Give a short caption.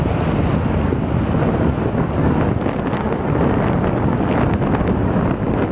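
Wind buffeting the microphone on an open ferry deck: a steady, loud rumble with the rush of water beneath it.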